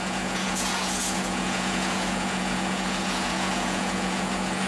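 A steady low mechanical hum with a few fixed tones, as from a motor or fan, holding an even level. A short faint hiss comes about a second in.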